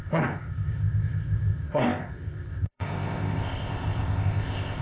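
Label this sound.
dog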